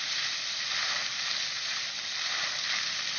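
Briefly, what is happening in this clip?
Fountain water jets splashing down onto a stone basin.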